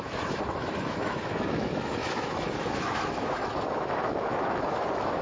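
Mi-8T helicopter flying low, its main rotor and twin turboshaft engines running steadily and loud.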